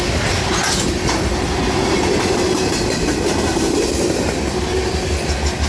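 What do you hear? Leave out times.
Freight train rolling past at close range, its cars' steel wheels running on the rails.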